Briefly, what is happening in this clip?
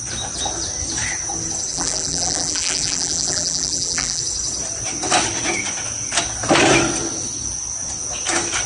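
Scattered knocks and clanks of a man climbing a ladder laid on a metal roof.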